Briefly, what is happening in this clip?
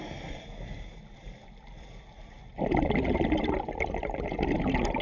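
Scuba diver breathing through a regulator: long, loud rushes of exhaled bubbles streaming past the mask, broken by quieter inhalations.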